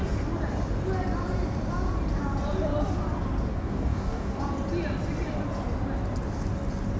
Škofa Maksimiljana Držečnika, Partizanska cesta, Maribor, Slovenia - corners for one minute
one minute for this corner: Škofa Maksimiljana Držečnika and Partizanska cesta